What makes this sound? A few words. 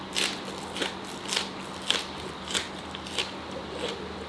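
chewing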